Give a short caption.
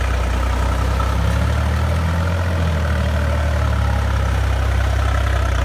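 A diesel engine running steadily, a recorded engine sound laid over toy-vehicle pictures.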